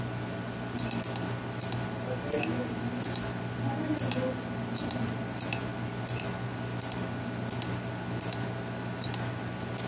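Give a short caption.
Computer mouse clicking.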